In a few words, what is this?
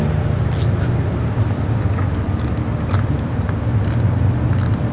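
ratchet wrench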